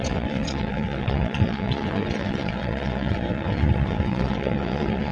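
A steady low mechanical hum, with faint clicks and mouth sounds of people chewing rice and curry eaten by hand.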